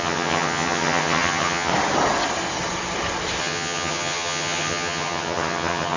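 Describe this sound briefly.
Combination brake lathe running with a brake drum turning on its arbor.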